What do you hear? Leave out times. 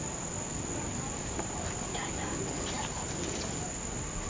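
A steady, high-pitched chorus of insects trilling without a break.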